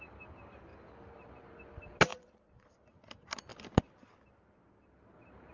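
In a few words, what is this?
air rifle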